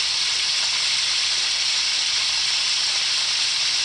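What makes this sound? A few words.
frying fish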